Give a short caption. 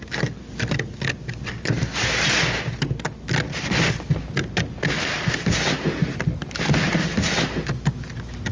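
Kinetic sand squeezed in the hands and crumbled apart onto a hard surface: a gritty rustling and crunching, dotted with many small crackles, that swells and eases as the hands work it.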